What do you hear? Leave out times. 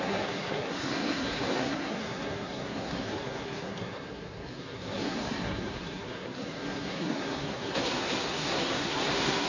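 Heavy downpour of rain beating on a car's roof and windows, heard from inside the car as a steady rushing hiss that swells and eases slightly a few times.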